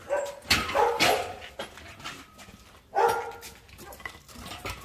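A dog barking: a short run of barks about a second in and another bark near the middle.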